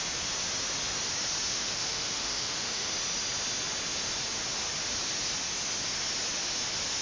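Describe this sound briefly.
CNC plasma torch cutting through 10 mm metal plate: a loud, steady, high-pitched hiss of the plasma arc that runs without a break.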